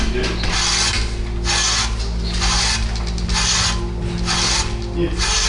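Hand-turned facing cutter scraping the paint out of a bearing bore in a painted trike frame, one rasping stroke about every second as the handle is turned.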